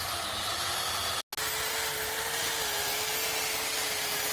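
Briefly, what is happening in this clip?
Corded angle grinder with a wire wheel running continuously, scrubbing rust and grime off a van's brake caliper carrier and hub.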